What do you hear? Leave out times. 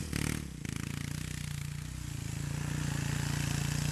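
A 2008 Yamaha Raptor 350 quad's single-cylinder four-stroke engine revving up and down over and over.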